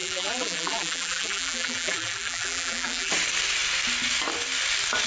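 Chopped bitter melon sizzling in oil in a pan while a metal spatula stirs it, scraping and knocking against the pan again and again.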